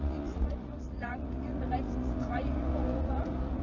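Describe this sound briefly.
BMW rally car's engine heard from inside the cabin at full stage pace, revs rising and falling with the bends.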